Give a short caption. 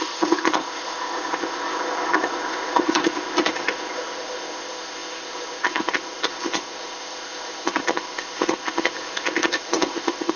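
Computer keyboard being typed on.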